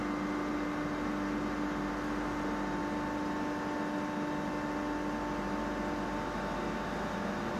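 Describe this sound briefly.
Sabroe SAB 163 BF ammonia screw compressor, driven by a 90 kW, 2960 RPM electric motor, running steadily at full (100%) capacity. It makes a loud, even drone with one strong low tone and several fainter higher tones that hold steady.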